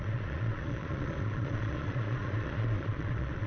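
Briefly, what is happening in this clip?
Yamaha DT175 two-stroke single-cylinder dirt bike engine running under way while riding, with a steady rush of noise over it.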